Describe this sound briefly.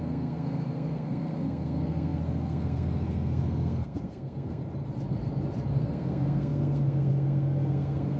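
Diesel train running, heard from inside the carriage: a steady low engine drone over rail and wheel noise.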